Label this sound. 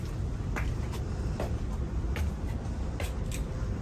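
footsteps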